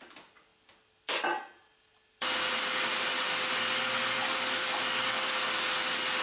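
A few faint rubbing sounds and a short loud knock. From about two and a half seconds in, a canister vacuum cleaner runs with a steady whine as its nozzle is worked over a bed.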